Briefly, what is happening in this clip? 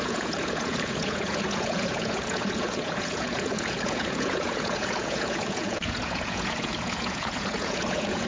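Steady, even sound of running water, without a break.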